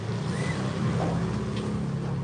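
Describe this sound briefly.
A motor vehicle's engine running close by with a low, steady drone, with a few light knocks scattered through it.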